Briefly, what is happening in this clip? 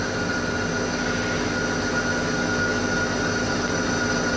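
Lathe running under load while a boring bar with a TPMR carbide insert cuts steel inside the bore of a hydraulic cylinder head, machining the wiper seal recess: a steady machine hum with a thin high whine from the cut.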